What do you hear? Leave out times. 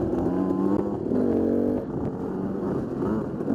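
KTM dirt bike engine under way, its pitch climbing and dropping over and over as the throttle is opened and closed, heard close up from the rider's helmet camera.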